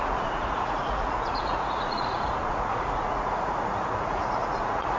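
Steady outdoor hiss of breeze in the open air, with faint bird chirps about two seconds in. Near the end comes one sharp click: the putter striking the golf ball.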